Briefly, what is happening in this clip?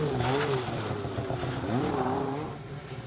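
Polaris 600 two-stroke snowmobile engine running, its pitch wavering up and down as the throttle is worked.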